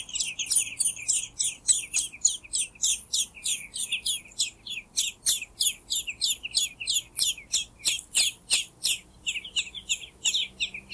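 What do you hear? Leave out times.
Eurasian blackbird nestlings begging for food.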